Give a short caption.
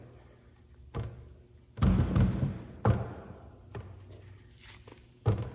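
Irregular thuds and knocks as blocks of bait are handled and set down on a stainless steel work table and weighing scale.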